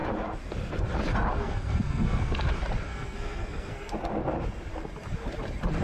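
Mountain bike riding fast down a dirt trail: tyres rolling over the ground and the bike rattling and knocking over bumps, with wind rumbling on the microphone.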